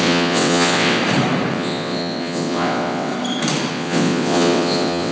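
Floorball play in a sports hall: sticks and the plastic ball knocking irregularly, the loudest knock right at the start, with a few short high squeaks of sneakers on the gym floor, all echoing in the large hall.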